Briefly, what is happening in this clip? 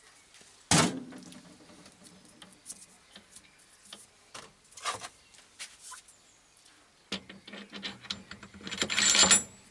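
Steel lathe tooling being handled and fitted: irregular metal-on-metal clanks, clicks and short scrapes as the toolpost is taken apart and the toolpost drill body is slid into its holder.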